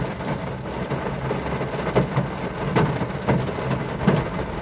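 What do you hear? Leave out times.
Low, steady background hiss with scattered faint ticks.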